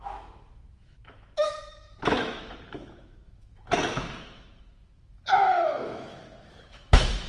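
Loaded Olympic barbell with rubber bumper plates hitting the rubber gym floor in a few heavy thuds, the last one the sharpest and loudest near the end. A lifter's short shout comes just before the first thud.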